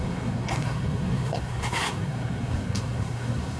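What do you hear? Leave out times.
A few soft, short scrapes and rubs over a steady low hum.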